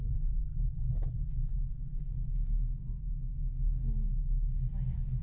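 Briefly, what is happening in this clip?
Loud, steady low rumble inside a moving Miyajima Ropeway gondola cabin as it rides along its cable, with a few faint knocks.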